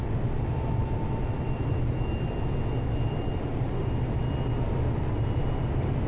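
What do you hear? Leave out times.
Running noise of a JR West 521 series electric train heard inside the car: a steady rumble of wheels on rail.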